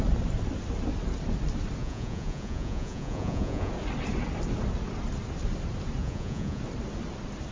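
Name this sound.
thunderstorm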